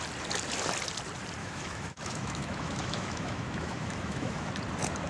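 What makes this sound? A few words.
water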